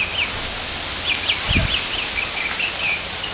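A small bird singing: two quick runs of short, high, downward-sweeping notes, over a steady outdoor background. A brief dull low thump about one and a half seconds in.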